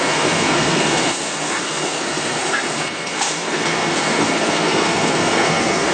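Facial tissue production machinery running: a loud, steady mechanical clatter with a faint high whine through it.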